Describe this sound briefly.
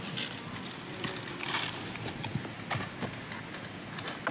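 Rustling and scattered sharp clicks and knocks as a man moves among pineapple plants and handles the fruit.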